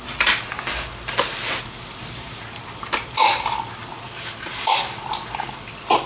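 Young kittens giving short mews, five in all, the two loudest near the middle.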